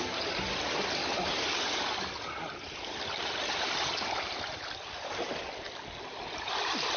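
Shallow seawater washing and splashing at the shoreline around a person moving through the wash, with a louder surge of water about six and a half seconds in.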